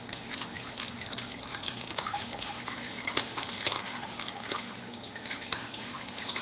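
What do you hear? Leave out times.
Bubble wrap and plastic bendy straws crinkling and clicking as they are handled.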